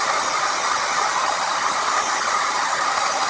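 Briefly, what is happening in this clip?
Electric heat gun blowing hot air steadily onto the plastic wrapped round a glass jar, melting its edges down.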